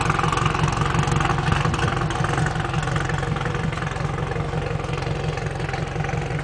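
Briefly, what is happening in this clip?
Pickup truck engine pulling away while towing a disabled off-road race buggy.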